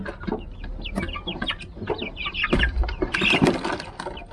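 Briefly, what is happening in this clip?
A flock of 51-day-old Silver Laced Wyandotte chicks calling constantly while they feed, a busy stream of short clucks and peeps with no pauses.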